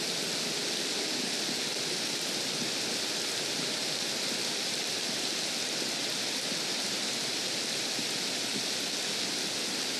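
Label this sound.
rain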